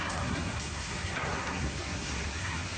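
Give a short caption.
Komatsu hydraulic excavator's diesel engine running steadily under working load with a low drone, while the bucket digs and swings rock. Scattered knocks and clatter of stones come through, several times.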